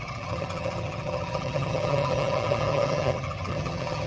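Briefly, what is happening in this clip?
Diesel engines of a Swaraj 744 tractor and a JCB backhoe loader running together, the engine speed stepping up and down several times as the loader lifts and carries a bucket of soil to the trolley.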